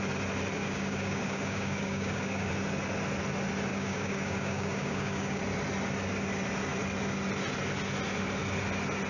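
Paint spray booth's ventilation fans running: a steady rush of moving air over a constant low hum.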